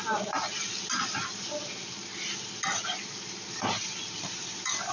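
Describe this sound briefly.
Potato pieces and sliced onions sizzling in hot oil in a metal kadai. They are stirred.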